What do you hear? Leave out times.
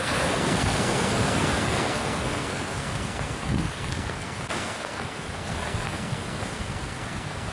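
Storm surf breaking and washing against a concrete tetrapod breakwater.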